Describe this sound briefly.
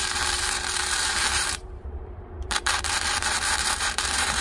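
Electric arc welding on steel: three stretches of crackling, hissing arc.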